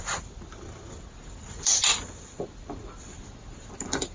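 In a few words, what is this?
click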